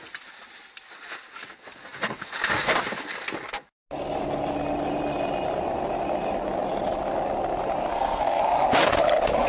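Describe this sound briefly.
Car on the move, steady road and engine noise.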